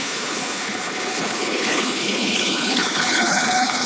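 Street traffic: the small engines of motor scooters and an auto-rickshaw running as they pass close by, a steady engine hum.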